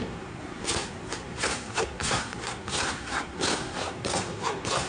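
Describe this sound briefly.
Fingers pressing into and breaking the dried, hardened top crust of iceberg slime, a dense run of crisp crackles and crunches.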